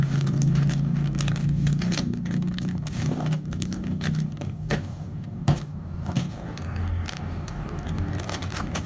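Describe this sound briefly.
Paper rustling and crinkling as a sheet of white paper is folded and creased by hand, with a few sharp clicks scattered through it.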